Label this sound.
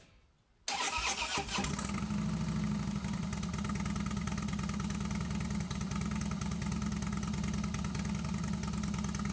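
motorcycle engine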